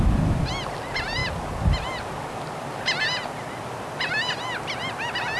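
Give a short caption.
A flock of birds calling.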